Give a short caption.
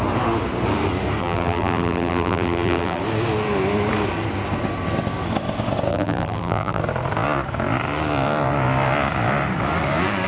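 Several sidecar motocross outfits racing, their motorcycle engines revving up and down and overlapping one another.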